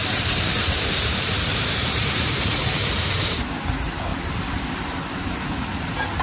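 Potato sticks frying in hot oil in a wide iron pan, a steady sizzle that drops abruptly to a quieter sizzle about three and a half seconds in, with a few light clicks after.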